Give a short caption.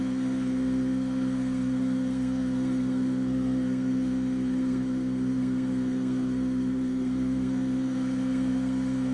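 Cessna 172's single piston engine and propeller running steadily in cruise, a constant drone with a strong low tone.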